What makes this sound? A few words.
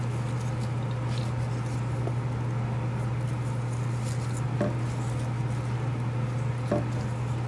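ribbon handling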